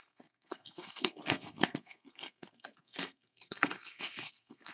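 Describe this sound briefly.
Clear plastic shrink-wrap being torn off and crumpled by hand while cardboard boxes of trading-card packs are handled: irregular crackling and rustling, in short bursts with brief pauses between them.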